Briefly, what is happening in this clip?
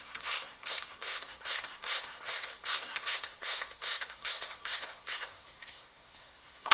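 Ratchet clicking in quick back-and-forth strokes, tightening the hose clamps on a cold air intake: a short run of about eight strokes, a brief pause.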